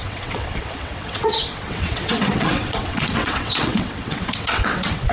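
Dog eating a soft treat from the hand: quick wet smacks and clicks of chewing and licking, thickest in the second half. Two short, high, falling chirps come near the start and about a second in.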